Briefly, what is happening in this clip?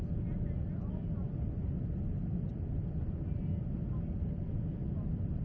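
Airliner cabin noise in flight: a steady low rush of jet engines and airflow with a constant hum over it.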